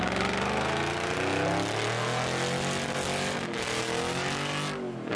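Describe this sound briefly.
A car engine revving hard and held at high revs while its tyres spin in a burnout, with a steady hiss under the engine note.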